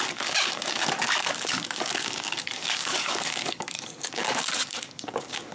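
Plastic wrap and packing tape on a parcel crinkling and crackling as they are cut and pulled back by hand, in irregular crackles with a brief lull about three and a half seconds in.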